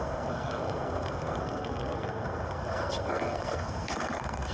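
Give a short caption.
Skateboard wheels rolling steadily over concrete, a continuous gritty rumble.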